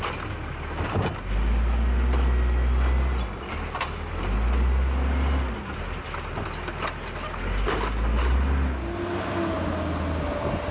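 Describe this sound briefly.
Automated side-loader garbage trucks working curbside.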